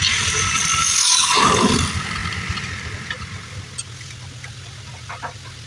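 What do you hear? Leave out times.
A hand-held turning tool cutting a small wooden bowl blank spinning on a wood lathe: a scraping, rattling cut that comes in passes with short pauses between them.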